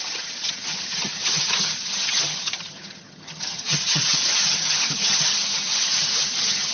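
Shattered tempered car-window glass, held together by security film, crackling and crunching as a gloved hand pushes and punches through it. A sharp hit at the very start, a lull about two and a half seconds in, then a few knocks and more crackling that cuts off suddenly near the end.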